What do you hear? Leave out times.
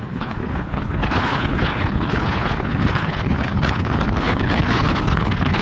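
Wind buffeting the microphone of a moving vehicle.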